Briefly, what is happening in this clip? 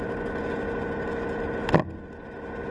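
Niskin sampling bottle on a CTD rosette sealing underwater.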